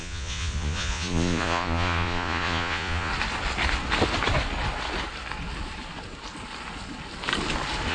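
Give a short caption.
Mountain bike riding down a leaf-covered dirt trail: wind rumble on the microphone, tyres rolling over dry leaves, and clatters and knocks from the bumpy ride.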